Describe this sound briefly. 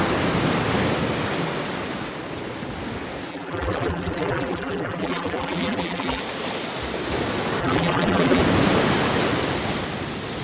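Ocean surf: waves rolling in and breaking on a shore.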